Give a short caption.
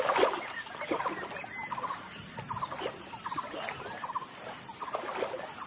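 Overlapping chattering animal calls.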